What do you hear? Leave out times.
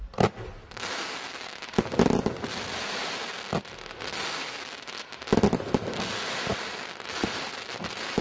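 A 100-shot fan-shaped firework cake firing.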